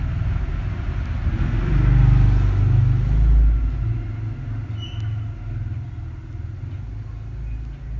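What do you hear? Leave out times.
Low rumble of a passing road vehicle.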